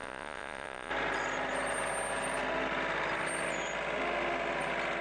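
John Deere compact tractor's diesel engine running steadily under load, its pitch shifting a little as the front loader sets a log onto the sawmill bed.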